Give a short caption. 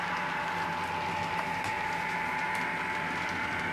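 Märklin ICE model train running, its ESU sound decoder and small speakers giving a steady hiss with a high hum under it, mixed with the model's own rolling noise.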